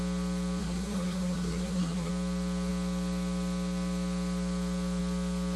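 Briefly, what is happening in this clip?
Steady electrical hum with a stack of overtones, unchanging and about as loud as the speech around it: mains hum in the microphone and broadcast audio feed.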